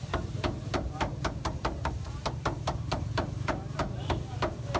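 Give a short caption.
Metal scraper blade chopping filling on a hot steel flat-top griddle.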